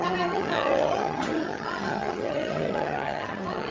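Several people talking at once around a dining table: overlapping conversation and chatter.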